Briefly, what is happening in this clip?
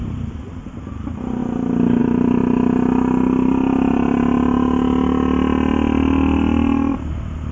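KTM Duke 200's single-cylinder engine running under way, loud.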